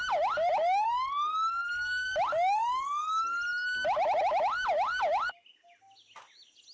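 Police car siren: a fast yelp, then two long rising wails, then a faster yelp that cuts off suddenly about five and a half seconds in.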